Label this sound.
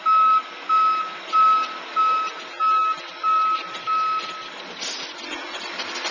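reverse alarm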